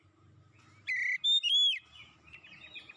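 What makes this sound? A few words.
magpie-robin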